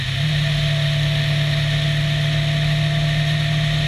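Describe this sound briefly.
Motorcycle engine running at a steady cruising speed, with wind and road noise rushing past.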